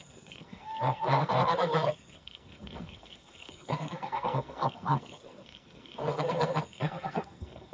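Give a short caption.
Geese honking and gabbling in four short bursts with quieter gaps between them.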